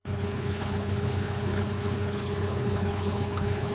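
A steady machine hum with a low, unchanging pitch, starting right after a brief dropout at the very start.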